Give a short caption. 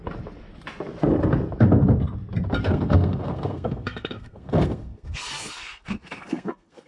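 Metal clanks, bangs and scraping as scrap air-conditioner condenser units are lifted, dragged and set down in a pickup truck bed. The impacts come at irregular intervals.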